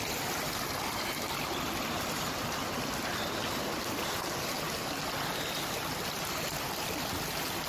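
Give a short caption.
Shallow creek flowing over a stony bed and through a pile of logs: a steady trickling rush of water.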